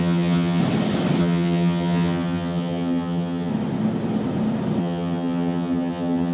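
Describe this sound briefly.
Wright Eclipse Urban Volvo bus heard from inside the cabin while driving: the diesel engine runs steadily under a loud, hissing rush from the engine cooling fan.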